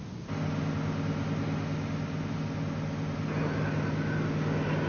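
Heavy diesel engine of a truck-mounted crane running steadily with an even hum. It cuts in suddenly about half a second in, and a rougher, hissier layer joins it about three and a half seconds in.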